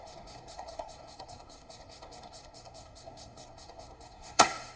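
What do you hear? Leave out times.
Ratchet wrench clicking rapidly as a penetrating-oil-soaked bolt is backed out of the frame rail. The clicking comes in two long runs.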